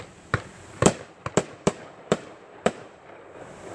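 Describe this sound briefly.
Magnus Desert Rose 25-shot consumer fireworks cake firing: a long, irregular series of sharp pops and bangs as the tubes launch their shots and the shells burst, often two or three in quick succession.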